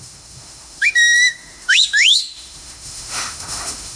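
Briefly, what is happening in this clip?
A herding-dog handler's whistle commands.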